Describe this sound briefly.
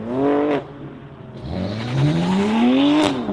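BMW M3 G80's twin-turbo straight-six through an R44 performance exhaust, revving.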